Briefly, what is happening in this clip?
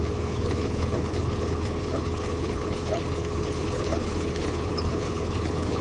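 Vehicle cab noise while driving on a wet highway: a steady low engine drone with the hiss of tyres on wet asphalt, and scattered light ticks throughout.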